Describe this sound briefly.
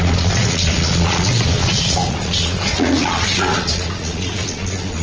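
Water splashing and trickling as a baby monkey is bathed, with water poured over it from a plastic dipper.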